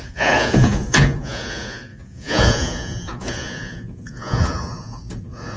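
A person breathing heavily, with several loud breaths about two seconds apart. There is a sharp knock about a second in.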